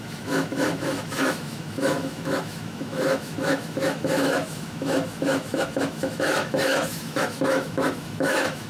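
Pen scratching on paper in quick sketching strokes, about two a second, starting about half a second in, as lines are drawn around a sketch.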